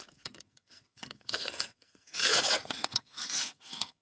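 Irregular scraping and rubbing close to the microphone, in a few loud bursts: handling noise as a hand and fingers move right against the phone.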